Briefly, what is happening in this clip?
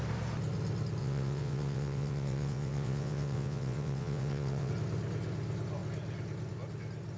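Engine of a 1979 Buick LeSabre race car idling loudly and steadily, a dense low rumble with no revving.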